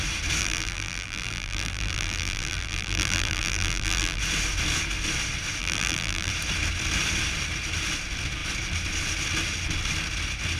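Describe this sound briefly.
Car driving at a steady pace, heard from a camera mounted on the outside of its body: steady tyre and wind noise with a heavy low rumble.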